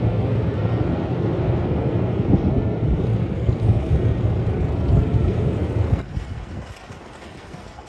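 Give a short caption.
Turboprop airliners.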